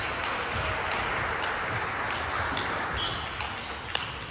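Table tennis rally: sharp clicks of the celluloid ball struck by the bats and bouncing on the table, about one a second, over a steady hall murmur.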